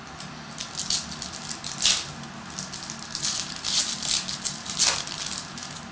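Foil wrapper of a Topps Chrome trading-card pack crinkling as it is torn open: a soft run of small crackles, with sharper ones about one and a half and four and a half seconds in.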